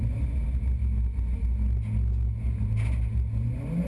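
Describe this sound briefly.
Racing car engine running close by at a steady idle.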